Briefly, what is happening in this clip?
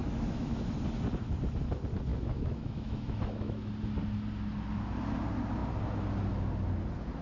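Bass boat's outboard motor running at speed across the water, with a rushing hiss over the engine note.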